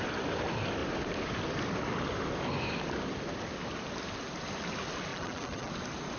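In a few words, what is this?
river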